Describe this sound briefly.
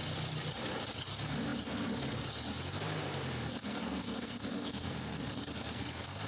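1953 Ford Golden Jubilee tractor's inline four-cylinder gasoline engine running at idle.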